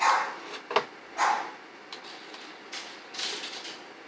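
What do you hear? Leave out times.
Dog barking.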